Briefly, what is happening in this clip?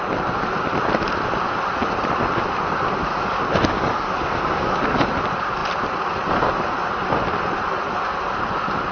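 Steady rushing of wind over the microphone, mixed with the tyre and road noise of a bicycle at race speed, with a few short clicks.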